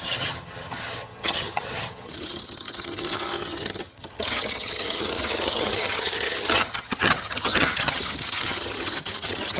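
Handling noise of wood: creaks and rubbing as the piano case and its hinged lid are worked. A steady low hum stops abruptly about two seconds in, and the sound breaks off sharply several times.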